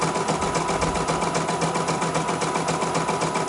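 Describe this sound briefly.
CNY E900 portable embroidery machine stitching steadily, its needle running at a fast, even rate as the embroidery unit moves the hoop through the lettering.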